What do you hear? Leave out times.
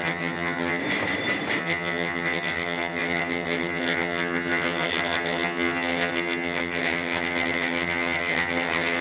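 Miniature ride-on railway train running along the track, its wheels clattering over the rails, with a steady high whine throughout.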